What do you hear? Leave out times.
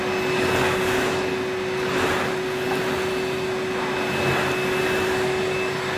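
Henry Cordless battery vacuum cleaner running steadily with a constant motor whine over the rush of suction, with scattered crackles as dirt is sucked up through the floor tool and hose.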